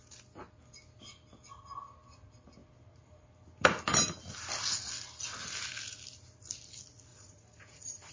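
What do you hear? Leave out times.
Small steel knife picking and tearing the papery skins off shallots over a plastic cutting board: scattered light clicks, scrapes and crinkles of peel.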